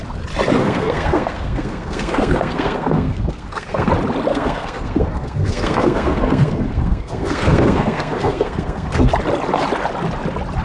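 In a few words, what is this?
water splashing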